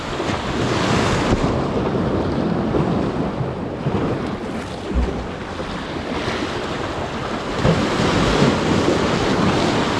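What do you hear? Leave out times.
Ocean surf washing and breaking against jetty rocks, with wind buffeting the microphone.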